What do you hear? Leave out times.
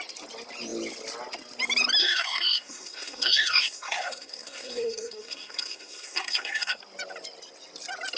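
Laundry being washed by hand: wet clothes scrubbed and handled in water, with irregular squeaks, rubbing and splashes.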